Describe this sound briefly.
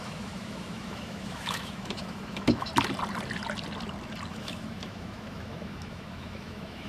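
Wooden canoe paddle strokes through still, lily-pad-covered water: a few short knocks and splashes.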